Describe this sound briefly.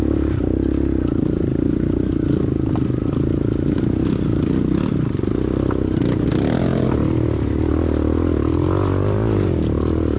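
Pit bike engine running, its revs shifting slightly up and down.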